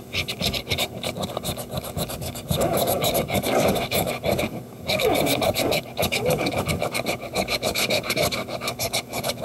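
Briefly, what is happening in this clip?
A coin scratching the latex coating off a paper lottery scratch-off ticket, in runs of rapid back-and-forth strokes with brief pauses between them.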